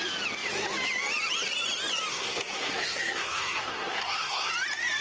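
Electric drive motors and gearboxes of a modified 4x4 Power Wheels Jeep whining as it drives, the pitch wavering up and down with speed and load over rough ground.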